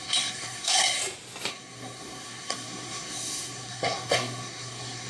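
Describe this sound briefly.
Steel ladle clinking and knocking against a steel oil pot and the cooking pot while oil is ladled in: a run of separate clinks.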